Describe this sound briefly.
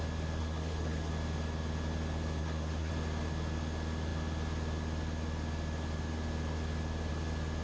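Light aircraft's engine and propeller droning steadily in level cruise, heard from inside the cockpit: a loud, even low hum that does not change.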